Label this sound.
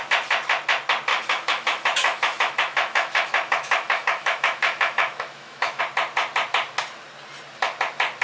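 knife chopping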